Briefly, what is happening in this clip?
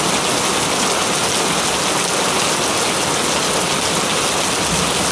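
Steady rain falling: an even, unbroken hiss of rainfall.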